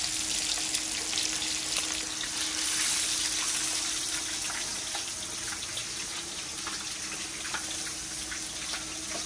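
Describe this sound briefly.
Fish frying in hot oil in a pan: a steady sizzle with scattered small crackles, over a faint low steady hum.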